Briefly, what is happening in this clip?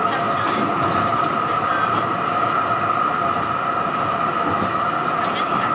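Melbourne tram running at steady speed, heard from inside.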